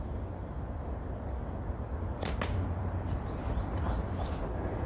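A modified slingshot shooting a dart: two sharp cracks in quick succession about halfway through, the band release followed by the dart striking the target. A low wind rumble and a small bird's repeated short chirps go on underneath.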